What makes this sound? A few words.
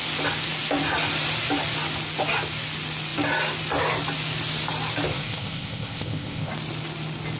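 sizzling food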